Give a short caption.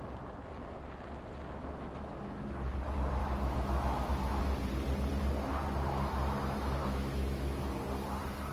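Automatic car wash machinery working on the car, heard from inside the cabin.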